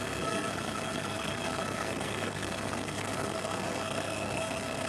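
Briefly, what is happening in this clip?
Helicopter turbine and rotor noise heard from inside the cabin in steady flight: a dense, even rush with a low hum and a high whine of several tones.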